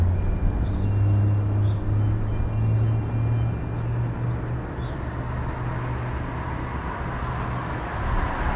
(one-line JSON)
{"title": "Ditmars Steinway, Queens, NY, USA - Wind Chimes On A Front Porch", "date": "2017-03-03 12:25:00", "description": "Wind Chimes On A Front Porch", "latitude": "40.77", "longitude": "-73.90", "altitude": "13", "timezone": "America/New_York"}